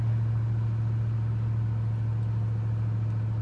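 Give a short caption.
Steady low drone of a heavily loaded squarebody Chevy K30 pickup cruising on the highway, heard inside the cab: engine and road noise together.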